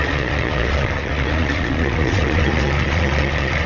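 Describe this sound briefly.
Ford 7.3 L IDI V8 diesel idling, warming up from a cold start after sitting about a week. Close to the belt-driven alternator it has steady high-pitched tones.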